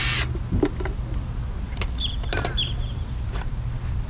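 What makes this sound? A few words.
cordless drill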